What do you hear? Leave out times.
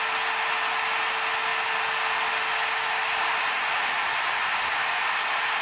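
Router spindle of a Mostly Printed CNC running at full speed while its single-flute end mill cuts a profile in 6061 aluminium plate: a loud, unbroken cutting hiss with a steady high whine.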